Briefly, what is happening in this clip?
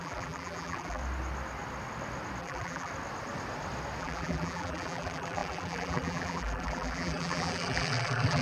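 Road traffic.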